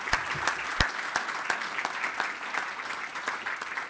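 Audience applauding: many people clapping at once in a dense, steady run.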